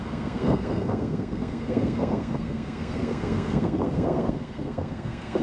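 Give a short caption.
Intermodal container freight train wagons rolling past close by: a steady, continuous rumble and clatter of steel wheels on the rails, with wind on the microphone.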